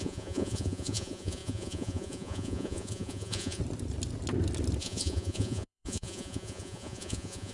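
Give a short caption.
Wood fire crackling behind the closed glass door of a fireplace insert: irregular sharp pops and snaps over a steady low rush of burning.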